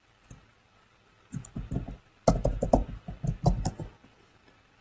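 Computer keyboard typing: faint key clicks in two runs, a short one about one and a half seconds in and a longer, denser one that stops about four seconds in.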